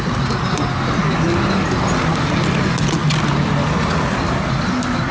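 A few sharp clicks as a thumb works the TSA combination lock on a Rimowa suitcase, the loudest about two and a half seconds in, over a steady low background hum.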